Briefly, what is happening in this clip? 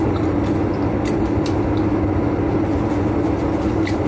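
Someone eating fried chicken: chewing, with the rustle of a paper box being handled and a few short clicks, over a steady low hum.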